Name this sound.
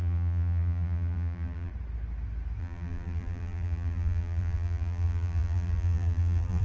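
car engine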